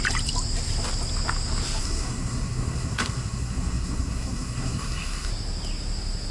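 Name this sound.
water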